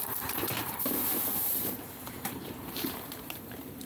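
Rustling and light clicking of boxed chocolates and their plastic wrapping being handled, busiest in the first two seconds with a sharp crinkle about a second in.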